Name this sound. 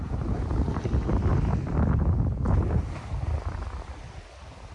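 wind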